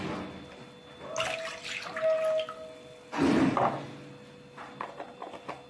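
Milk poured from a carton into a drinking glass, then the glass of milk tipped into a glass mixing bowl of oil and water, with a loud splashing pour about three seconds in. A few light knocks follow near the end.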